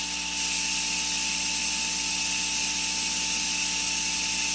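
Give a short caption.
Grizzly G0704 CNC mill milling steel with a 1/4-inch four-flute solid carbide end mill at 2200 RPM: a steady high whine over a constant hiss from the mist coolant spray.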